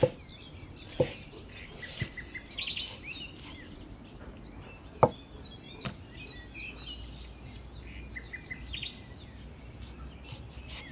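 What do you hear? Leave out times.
Small birds chirping and singing throughout.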